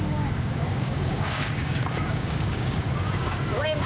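Steady low rumble of street traffic. A few faint knocks from a cleaver on a wooden chopping block come about one and a half seconds in.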